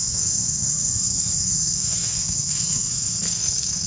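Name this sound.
insects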